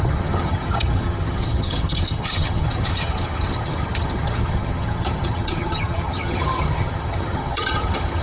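Scattered metal clinks and knocks as a cake tin is set into a cast-iron camp oven and the oven is handled. There is a quick cluster of clinks about two seconds in and a sharper knock near the end.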